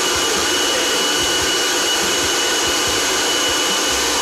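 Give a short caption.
Electric food processor running at full speed, blending a cream-cheese and cream filling with strawberry and banana pieces.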